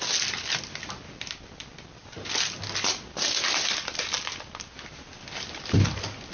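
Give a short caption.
Small clear plastic bags of diamond-painting drills crinkling in scattered bursts as they are picked up, handled and set down.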